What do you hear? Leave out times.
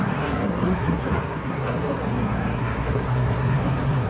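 Car engines in a drive-thru lane, idling with a low steady hum and rising in pitch as cars pull forward.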